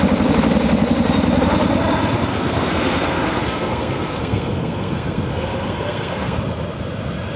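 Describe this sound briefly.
CH-47 Chinook tandem-rotor helicopter approaching, passing low close by and flying away.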